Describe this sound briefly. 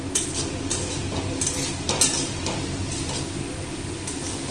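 Chicken and vegetables sizzling as they are stir-fried in a metal wok, the metal spatula scraping and knocking against the pan. The sizzle runs steadily.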